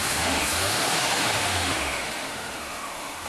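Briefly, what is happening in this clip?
The air-cooled flat-four of a 1974 VW Super Beetle, freshly rebuilt, makes a short burst and stops.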